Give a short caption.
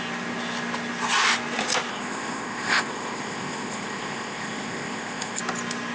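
A rubber door seal being handled and trimmed with cutters: a few short scrapes and rustles.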